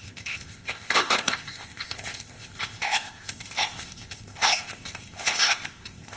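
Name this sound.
balloon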